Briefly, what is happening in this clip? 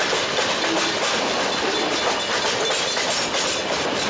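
Freight train of covered hopper cars rolling past close by: a steady rumble of steel wheels on rail, with a constant clickety-clack of wheels over the rail joints.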